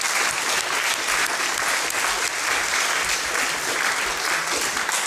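Audience applauding, many hands clapping at a steady level.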